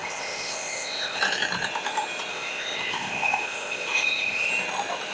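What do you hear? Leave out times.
Electric hand mixer running on low with its beaters whirring through a thin egg-and-milk flan mixture in a glass measuring cup.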